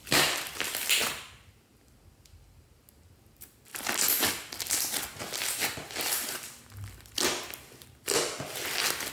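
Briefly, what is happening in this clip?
Hands squeezing, folding and stretching thick slime mixed with small beads: repeated bursts of crackling and squishing, one per squeeze, with a couple of short pauses.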